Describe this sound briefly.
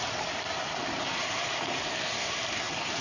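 Vegetables in spiced masala sizzling steadily in an enamelled pot over a high flame while a wooden spatula stirs them.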